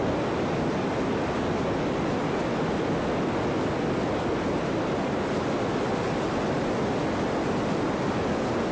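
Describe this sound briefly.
Mountain stream rushing loudly and steadily.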